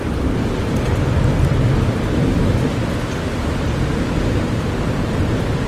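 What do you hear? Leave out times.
Thunderstorm.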